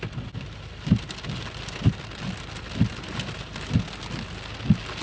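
Rain falling on a car's roof and windscreen, with sharp clicks of drops striking and a low thump about once a second.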